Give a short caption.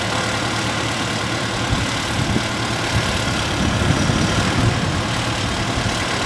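SkyTrak telehandler's diesel engine idling steadily.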